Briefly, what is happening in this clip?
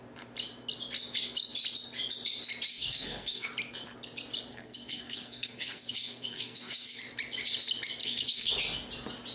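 Parrotlet chattering in long runs of rapid, high-pitched chirps broken by short pauses, with a few dull knocks.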